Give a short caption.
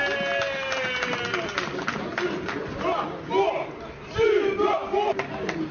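Footballers' voices on an open pitch celebrating a converted penalty.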